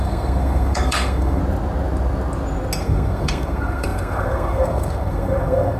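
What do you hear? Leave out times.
Metal fork and spoon clinking against a porcelain plate while pulling apart braised lamb shank meat: about half a dozen sharp separate clinks.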